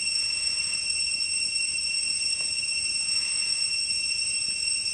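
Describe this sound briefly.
A steady, high-pitched cicada drone. A few faint clicks and scrapes of clam shells being handled come and go under it.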